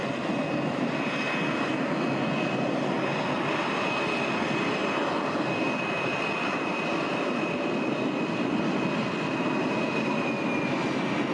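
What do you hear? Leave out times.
Military fighter jets' engines during takeoffs.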